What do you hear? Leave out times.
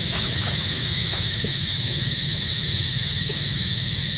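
Steady, high-pitched insect chorus buzzing without pause, over a low steady rumble.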